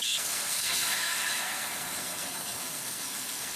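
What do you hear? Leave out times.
500 W fiber laser cutting head cutting 1 mm titanium plate: loud, steady hiss of assist gas from the nozzle, cutting off briefly and starting again many times between cuts.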